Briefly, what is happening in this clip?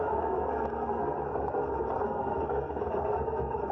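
Side-by-side UTV driving a gravel trail at around 25 to 30 mph: steady engine drone mixed with tyre and gravel noise, heard from inside the cab.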